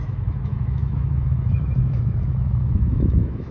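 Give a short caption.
Vintage electric tram running along its rails: a low rumble of motors and wheels that grows louder.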